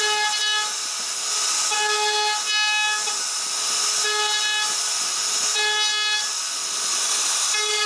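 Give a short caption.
CNC router spindle whining at a steady high pitch as its bit carves a relief pattern into a wooden panel. Several times the whine breaks up into short rushes of cutting noise.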